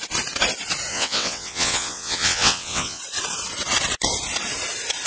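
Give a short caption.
Power grinder abrading a bearing-steel knife blank.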